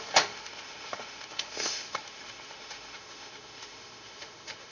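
Asparagus sizzling in a frying pan with garlic sauce just added. A sharp knock about half a second in, then a plastic spatula tapping and scraping against the pan as the contents are stirred.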